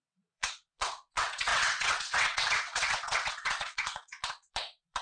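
Audience applauding: a few separate claps about half a second in, building quickly into a full round of clapping that thins out to a last few claps near the end.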